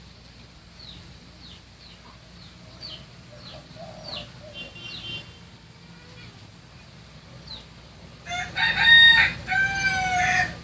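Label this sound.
rooster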